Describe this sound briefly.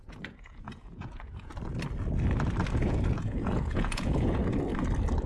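Mountain bike running down a rough, stony off-road track: tyres crunching over gravel and the bike rattling over bumps, with wind on the microphone.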